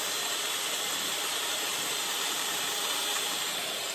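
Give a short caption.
Electric hand mixer running steadily, its beaters whipping egg whites to a foam in a glass measuring cup.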